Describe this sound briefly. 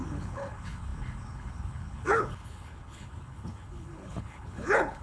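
Black Labrador giving short, sharp barks, each rising and falling in pitch.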